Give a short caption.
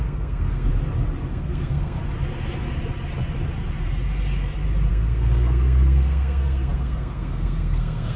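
Car engine and road rumble heard from inside a moving car's cabin: a low, steady drone that grows and fades in strength a few times.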